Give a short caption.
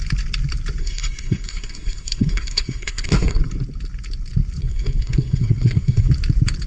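Water sloshing and gurgling heard through an underwater camera, a steady low rumble with scattered clicks.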